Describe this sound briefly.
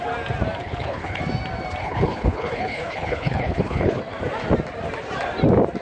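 Footsteps of a large crowd of runners on a tarmac road, mixed with many voices talking and calling among the runners and onlookers.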